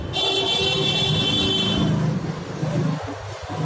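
A steady, high-pitched horn-like tone that stops about two seconds in, followed by a lower hum that comes and goes.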